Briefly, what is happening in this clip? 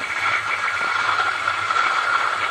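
Steady hiss and scrape of a snowboard sliding and carving down groomed snow.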